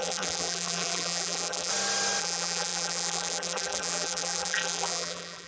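Electric food processor running steadily with its shredding disc spinning. Near the end there is a click, then the motor is switched off and spins down to a stop.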